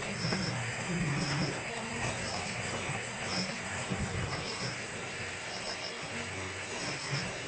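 Crickets chirping faintly, in short high chirps of three or four pulses repeating about once a second, over a steady thin high-pitched tone.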